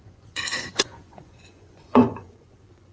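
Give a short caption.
Metal chopsticks clicking and scraping against a ceramic plate at irregular intervals while noodles are picked up and eaten.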